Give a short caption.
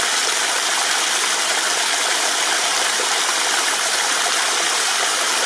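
Stream water flowing steadily, an even rushing sound with no breaks.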